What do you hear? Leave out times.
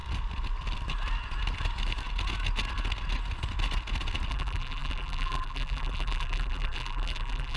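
Motorcycle pulling away from a turn and speeding up: the engine's low note rises and wind rushes over the helmet-mounted microphone, growing louder as speed builds.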